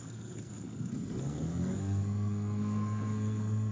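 Outboard motor of a small motorboat speeding up, its pitch rising over the first couple of seconds, then running steadily at higher speed.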